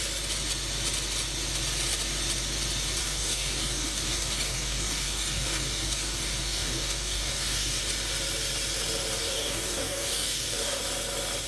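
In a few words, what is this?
stone saw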